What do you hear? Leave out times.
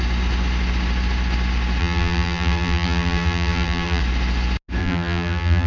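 Mercedes Econic refuse truck with a Faun Rotopress body standing with its diesel engine idling, a steady low hum.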